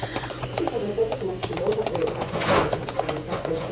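Computer keyboard being typed on: a quick, uneven run of key clicks, with one louder keystroke a little past the middle.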